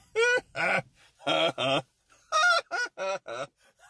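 A man laughing hard in a string of short, loud, high-pitched bursts, with a brief pause about two seconds in before the laughter picks up again.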